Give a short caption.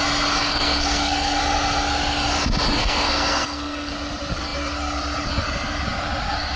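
Electric heat gun blowing steadily, a rushing hiss with a constant hum, as it warms scratched paint protection film on a car door so the film's self-healing top layer can close the scratches.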